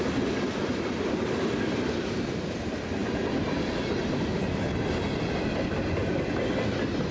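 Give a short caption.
Freight cars of a mixed freight train rolling past close by: a steady, loud rumble and clatter of steel wheels on the rails.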